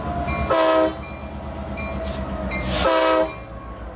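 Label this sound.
diesel locomotive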